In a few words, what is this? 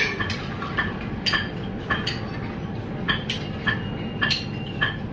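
cable car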